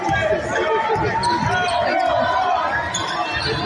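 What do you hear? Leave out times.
A basketball being dribbled on a hardwood gym floor, a few low bounces, under steady crowd chatter in a large, echoing gym.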